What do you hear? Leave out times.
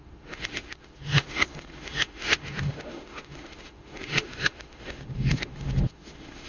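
Magnetic rods and steel balls clicking as they snap together.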